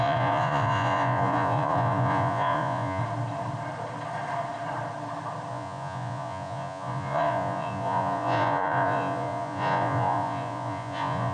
Gdańsk, Poland - Most / Bridge / kontaktowe /contact mics
Most mikrofony kontaktowe, contact mics, rec. Rafał Kołacki
8 June 2015, ~10:00